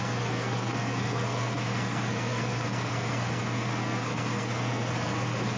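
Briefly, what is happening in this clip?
A fan running: a steady whirring hum over a low, even drone, with a couple of faint clicks.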